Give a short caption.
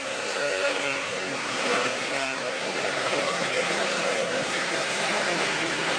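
A pack of winged sprint cars racing on a dirt oval, several engines revving together, their pitch rising and falling as they run through the turns.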